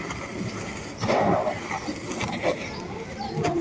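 Dry sand-and-cement mix crumbled in bare hands and sifted back into the tub: gritty crunching with a patter of falling grains and small stones, and a louder crunch about a second in.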